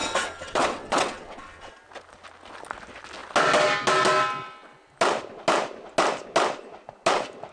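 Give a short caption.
A pistol fired in quick strings of shots, about thirty in all, with short pauses between the strings. Several hits set steel targets ringing with a short clang.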